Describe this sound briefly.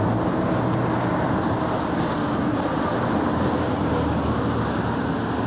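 Road traffic passing steadily close by, with vehicles going by one after another.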